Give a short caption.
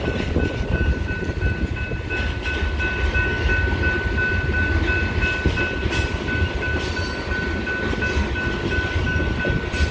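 Freight cars (covered hoppers and tank cars) rolling slowly past over a grade crossing: a steady low rumble of wheels on rail with scattered clicks and clanks. A steady high-pitched tone sounds throughout.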